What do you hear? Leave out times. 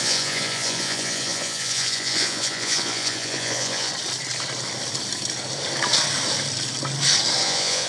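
Water from a hose gushing into an aluminium tub of aquarium gravel while a hand stirs and rubs the stones, rinsing the dirt out of them. A faint steady low hum runs underneath.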